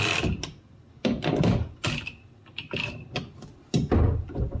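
A cordless impact driver runs briefly and stops about half a second in. Then come a series of sharp clicks and knocks as a metal gas-strut bracket and its screws are handled on a hard plastic case lid.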